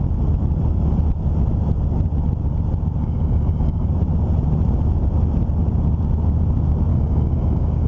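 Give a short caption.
A vehicle driving steadily along a paved road: constant low engine hum and road rumble.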